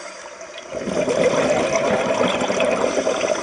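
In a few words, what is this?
diver bubbles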